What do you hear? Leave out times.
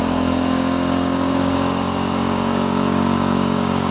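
Yamaha NVX 125 scooter's single-cylinder engine running through a WRX stainless full-system exhaust with the 23 mm cone-shaped baffle fitted.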